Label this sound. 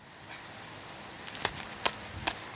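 clicks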